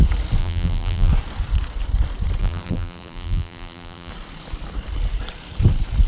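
Mountain bike ridden over rocky dirt singletrack: a low rumble of tyres and bike over the rough ground, with wind buffeting the microphone and irregular knocks over bumps. It calms briefly midway, then comes a couple of sharper jolts near the end.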